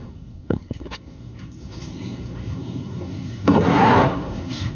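Kitchen tongs handling a rack of glazed baby back ribs on a plastic cutting board: a few sharp clicks, then about half a second of scraping as the rack is slid across the board near four seconds in.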